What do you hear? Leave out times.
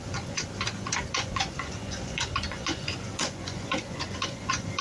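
Hand screwdriver turning a screw into a metal hinge bracket on a wooden cot's corner post.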